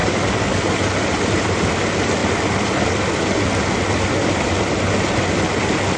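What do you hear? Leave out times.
Small waterfall rushing, a loud, steady roar of water pouring over rocks.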